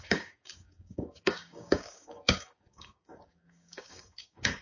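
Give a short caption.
Close-up chewing of soupy momos, with many short, irregular clicks and scrapes of spoons and forks on ceramic plates.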